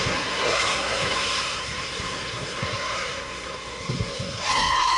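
FPV racing quadcopter's electric motors whining as it flies, the pitch wavering up and down. Near the end the whine climbs sharply in pitch and grows louder for about a second, then falls away.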